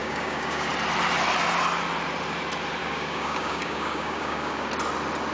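Steady road and engine noise of a moving car heard from inside the cabin, swelling briefly about one and a half seconds in.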